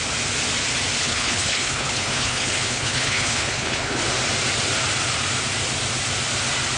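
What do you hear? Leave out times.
Electric brushless RC touring cars racing: a steady high hiss of motors and tyres, with brief whines coming and going as cars pass, over a steady low hum.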